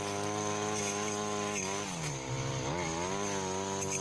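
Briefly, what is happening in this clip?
Honda GX35 four-stroke brush cutter engine running at high revs with a steady high whine while its metal blade cuts weeds.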